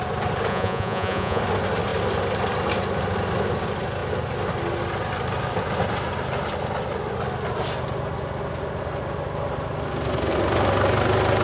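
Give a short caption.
Bruks 1006 ST truck-mounted wood chipper running on its separate 720 hp engine, chipping forest slash.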